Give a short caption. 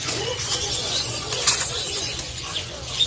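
Many caged songbirds giving scattered short high chirps and calls over a steady background murmur.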